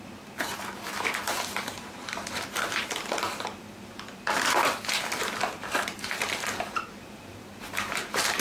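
Foil packet of cocoa powder crinkling as it is handled and spooned from, in several bursts of crackling with short pauses between them.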